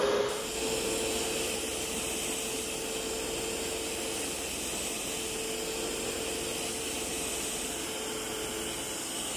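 Electric stand mixer running steadily at one speed, its motor giving a constant hum as the beaters whip cream and cream cheese icing in a stainless steel bowl.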